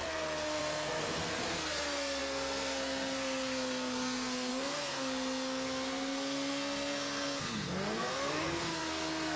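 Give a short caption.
Sport motorcycle engine held at high revs in a stationary burnout, the rear tyre spinning on asphalt with a steady hiss of tyre noise.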